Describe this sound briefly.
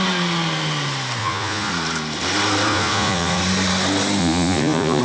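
Peugeot 106 rally car's four-cylinder engine revving hard through a tight cone slalom, its pitch climbing and falling again and again as it accelerates between gates and lifts off.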